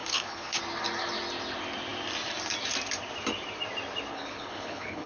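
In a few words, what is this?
wire cutters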